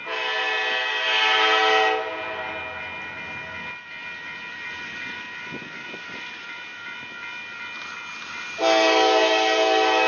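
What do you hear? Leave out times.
CSX freight train's lead diesel locomotive sounding its air horn in two long blasts.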